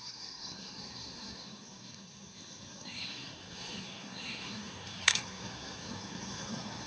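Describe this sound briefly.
Outdoor background noise.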